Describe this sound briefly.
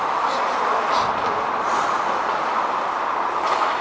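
Ice hockey play heard from a skating referee's helmet: a steady rush of skate and rink noise, broken by scattered sharp clacks of sticks and puck.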